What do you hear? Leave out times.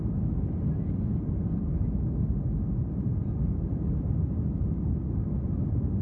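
Steady jet-engine and rolling rumble of an airliner moving on the ground, heard from inside the passenger cabin, with most of the sound deep and low and no rise or change.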